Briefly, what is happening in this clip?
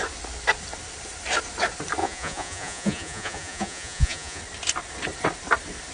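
Kitchen knife cutting flat beans on a wooden chopping board.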